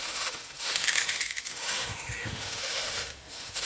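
Dry cat food rattling as it is poured from a plastic container into a plastic bowl, with a cat meowing about two seconds in.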